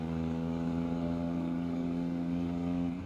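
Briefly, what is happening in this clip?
Triumph Trident 660's inline three-cylinder engine running under way, its pitch rising slowly as the bike gathers speed.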